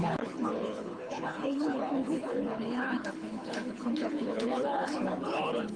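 Several people talking at once: an indistinct chatter of overlapping conversation.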